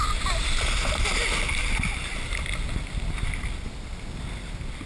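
Sled sliding downhill over packed snow: a steady rumbling, scraping noise from the runners, with a single knock about two seconds in.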